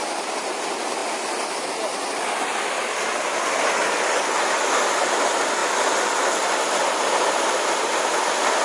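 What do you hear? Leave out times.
Artificial rock waterfall pouring into a pond.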